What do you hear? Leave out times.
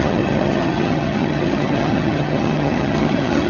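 Freight train cars (hoppers, gondolas and tank cars) rolling past with a steady rumble of wheels on rail.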